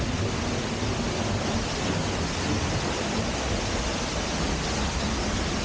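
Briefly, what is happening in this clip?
Seljalandsfoss waterfall: a steady, loud rush of falling water and spray, even and unbroken.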